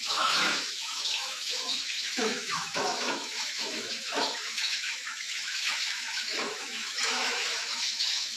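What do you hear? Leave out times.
Tap water running and splashing into basins on a tiled floor, with occasional knocks of metal bowls being handled.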